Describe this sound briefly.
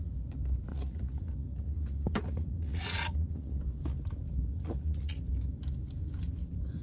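Low, steady rumble of a moving vehicle, made of several clips cut together, with a few short clicks and knocks in the later part.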